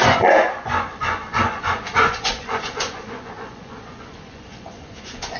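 A large dog panting rapidly in quick, even breaths that fade away after about three seconds and return briefly near the end. A short loud sound comes at the very start.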